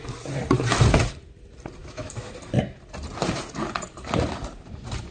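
Crumpled kraft packing paper and a cardboard box rustling and scraping in irregular bursts as a dog roots through the box with its head, the loudest burst about a second in.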